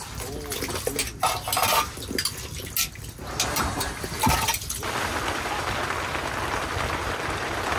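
Water running and dripping from the tap of a plastic water jerry can, with knocks and clinks of kitchen things being handled. About four and a half seconds in, this gives way to a steady hiss of rain on the tent.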